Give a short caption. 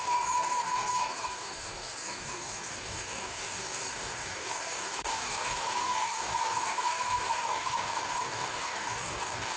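Horizontal band sawmill running, its blade cutting lengthwise through a large timber beam: a steady mechanical noise with a whining tone that swells and fades.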